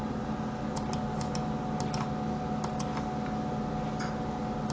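Light clicks of a computer keyboard and mouse, about a dozen at irregular intervals, over a steady low electrical hum.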